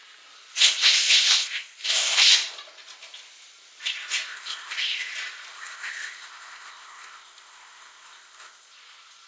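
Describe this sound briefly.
Water running from a newly plumbed bathroom tap, the first water through the new lines.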